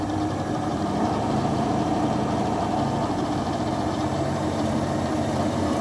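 Clausing Kondia FV-1 vertical knee mill head running with the spindle in low gear: a steady mechanical hum with a few held tones, getting a little louder about half a second in.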